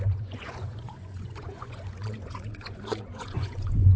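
Shallow seawater sloshing and trickling around hands and wading feet at the shoreline, with wind rumbling on the microphone, strongest near the end.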